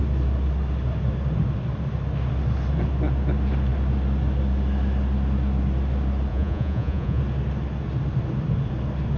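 Steady deep rumble with a low hum, cutting off near the end.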